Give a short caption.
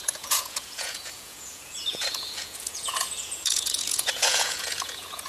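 Irregular clicks and crunches of a homemade plastic-tube hand seeder being pushed into damp garden soil and pulled out again, its beak opening to drop green bean seeds, as the row is sown.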